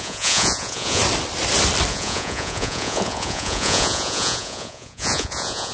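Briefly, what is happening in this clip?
Clothes being handled, giving a soft rustling with a few faint knocks.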